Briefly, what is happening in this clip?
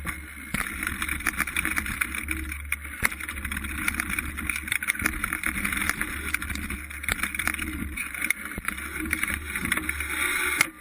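Riding noise of a mountain bike on a dirt jump line.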